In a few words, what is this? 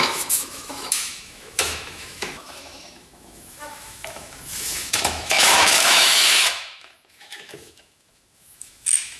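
power tool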